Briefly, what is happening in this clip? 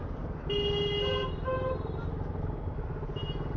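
Traffic from a KTM motorcycle riding slowly through congested street traffic: a steady low engine rumble under traffic noise, with vehicle horns beeping about half a dozen times.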